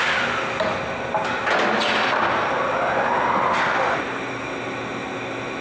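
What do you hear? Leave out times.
Automated sheet-metal forming line at work: repeated sharp metallic clanks and thumps, with machine whines that sweep down or up in pitch and a steady hum underneath.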